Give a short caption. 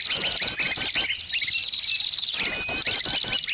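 A bird-lure recording for trapping small birds: many small birds' chirps and trills overlap into a noisy chorus.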